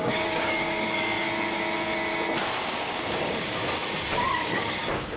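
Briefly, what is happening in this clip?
Inside an Ikarus 280 trolleybus, a steady electrical hum runs while it stands.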